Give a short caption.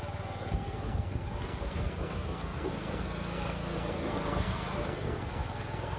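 Steady engine and road rumble of a slow-moving vehicle pacing a runner, with wind buffeting the microphone. The engine pitch rises and falls slightly a few times.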